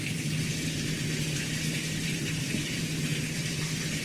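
Heavy rain pouring steadily on a patio, heard from inside through a shut door, with a steady low hum underneath.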